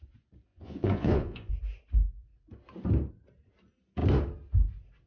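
A handful of loud knocks and deep thuds as household things are moved about and set down, the loudest about a second in and again just past four seconds in.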